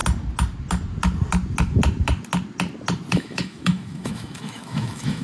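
A small hammer tapping a U-shaped steel turf pin down through artificial grass into the ground: a quick, even run of about fifteen light strikes, roughly three a second, that stops about four seconds in.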